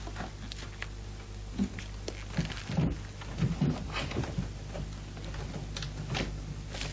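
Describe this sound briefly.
Desk telephone being handled: scattered clicks and knocks.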